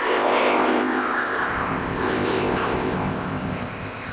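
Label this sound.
wind noise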